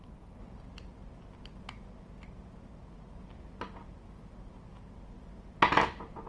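Scattered light clicks and taps of small parts and tools being handled during printer-kit assembly, with one louder clatter of several quick knocks about five and a half seconds in.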